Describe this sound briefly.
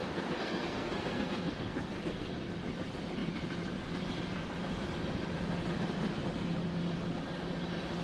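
Freight train of tank cars rolling past close by, its steel wheels running on the rails with a loud, steady noise.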